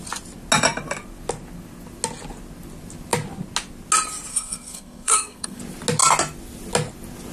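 A spoon stirring mashed banana and melted white chocolate in a metal bowl, clinking against the bowl in irregular taps, a few of them sharper and briefly ringing a little past halfway.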